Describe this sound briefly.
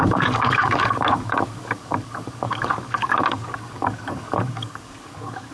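Sea water splashing and rushing around a carbon kayak in breaking surf, with many sharp splashes.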